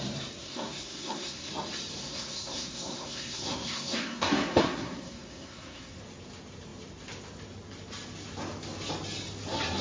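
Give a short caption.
Stir-frying in a wok on a gas burner: food sizzling while a metal ladle scrapes and clanks against the wok as it is stirred and tossed.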